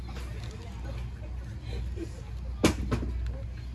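A steady low rumble with faint voices in the background. About three seconds in there is a sharp knock, followed quickly by a lighter second one.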